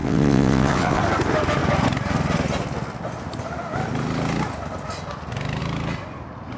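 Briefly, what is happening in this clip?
Small 9 hp engine of an off-road go-kart, revving up and down as the kart drives around.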